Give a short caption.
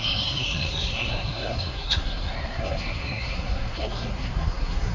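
Birds chirping and calling in quick high notes, over a steady low outdoor rumble.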